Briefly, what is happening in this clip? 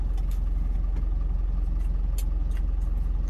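A truck's engine idling steadily, heard from inside the cab as a low, even drone, with a few faint clicks from eating.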